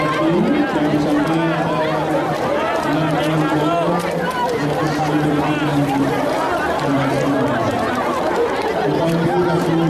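A dense crowd shouting and chattering as people push and jostle, many voices overlapping at once. A low steady hum comes and goes underneath.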